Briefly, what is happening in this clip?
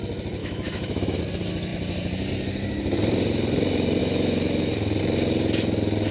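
Quad bike (ATV) engine running steadily as it is ridden over rough ground, with occasional knocks and rattles from bumps.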